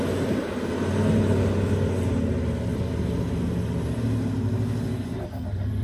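A four-wheel-drive ute's engine running steadily under load as it tows a hybrid camper trailer through soft beach sand and drives past.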